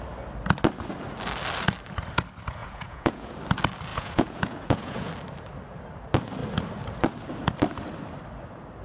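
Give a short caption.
Fireworks display.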